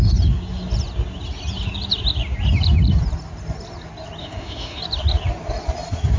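Wind gusting on the microphone, loudest at the start and about three seconds in, with small birds chirping and twittering in the background.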